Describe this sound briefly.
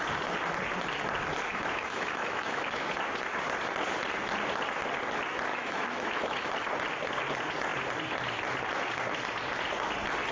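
Audience applauding steadily and without a break, dense clapping from many hands.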